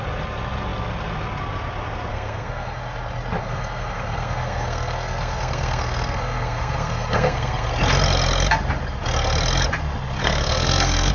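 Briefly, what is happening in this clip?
Tractor diesel engine working under load as it drags a mounted disc plough through the soil, its pitch dropping and picking up again a few times.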